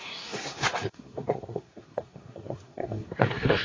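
Golf 9-iron striking a ball off turf: a sharp click just before a second in, followed by faint scattered small clicks and rustles.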